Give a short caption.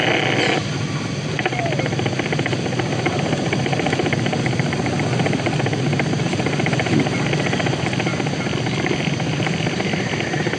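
Steady hissing outdoor ambience in a forest, with a few faint clicks.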